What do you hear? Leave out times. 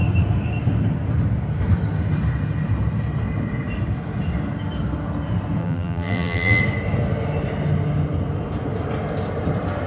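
Double-stack intermodal container train rolling by: a steady heavy rumble of wheels on rail.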